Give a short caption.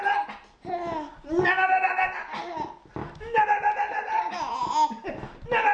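A baby laughing hard.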